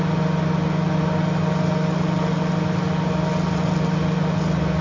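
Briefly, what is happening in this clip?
Fractal (Lichtenberg) wood burner at 10,000 volts running: a loud steady electrical hum with a fizzing crackle as arcs burn branching tracks into walnut.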